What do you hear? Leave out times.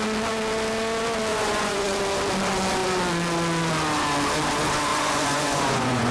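Rotax Max 125 cc single-cylinder two-stroke kart engine at racing speed, heard close up from the kart.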